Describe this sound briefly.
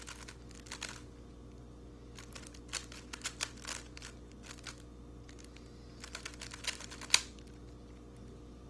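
Rubik's cube being turned rapidly by hand in a speedsolve: bursts of quick plastic clicks and clacks as the layers snap round, broken by brief pauses.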